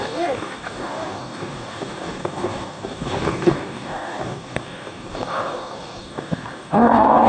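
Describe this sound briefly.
Three-wheeled dog rig rolling along a dirt trail behind two harnessed dogs, with light scattered clicks and rustling from the wheels, paws and brush.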